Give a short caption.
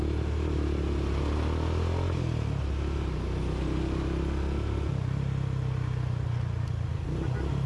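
Motorcycle engine running during a ride, a steady low drone.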